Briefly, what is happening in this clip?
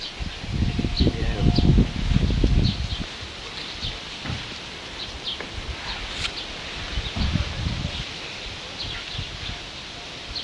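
Small birds chirping faintly and intermittently.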